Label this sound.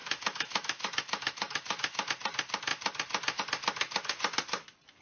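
alarm clock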